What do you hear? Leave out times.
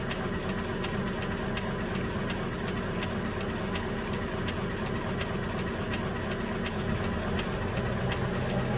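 Heavy diesel engine of the bulldozer-hauling equipment running at a steady speed.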